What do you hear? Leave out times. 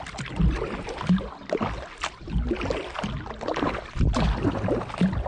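Kayak paddle strokes in calm river water: the blades dip and pull with irregular splashes and drips.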